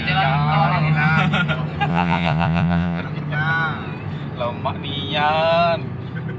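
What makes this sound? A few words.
car engine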